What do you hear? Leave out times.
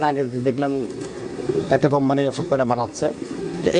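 Pigeons cooing in a loft, several low, wavering coos overlapping with short breaks between them.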